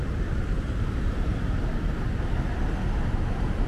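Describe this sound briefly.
Steady city street traffic noise.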